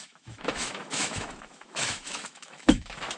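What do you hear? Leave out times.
Plastic vapor-barrier sheeting rustling and crinkling as it is pulled snug over roof rafters, with a dozen or so sharp knocks at irregular intervals as the sheet is fastened to the rafters.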